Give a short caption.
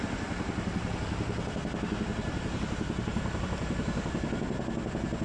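Tandem-rotor firefighting helicopter flying low overhead, its rotors beating in a fast, steady throb.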